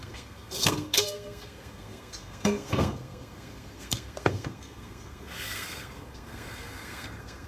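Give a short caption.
Plastic dough scraper cutting through bread dough and knocking on the countertop, a few sharp taps in pairs, over a steady low hum.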